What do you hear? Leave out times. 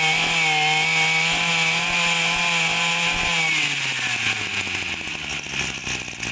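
Small two-stroke 23cc brush cutter engine being pull-started and revved.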